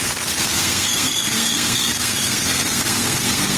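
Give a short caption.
A small motorcycle engine running steadily while riding along wet, flooded streets, its note drifting up and down a little, over the constant hiss of heavy rain.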